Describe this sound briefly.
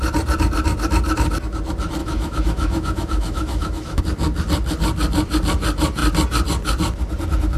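Flat hand file rasping against a steel nail clamped in a vise.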